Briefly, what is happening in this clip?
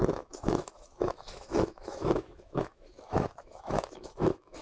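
Chunks of ice being bitten and chewed close to the microphone.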